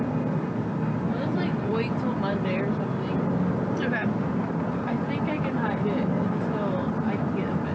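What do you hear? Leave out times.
Car engine and road noise heard from inside the cabin while driving, a steady low drone, with indistinct talking at times.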